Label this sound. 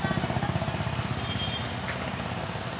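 motorcycle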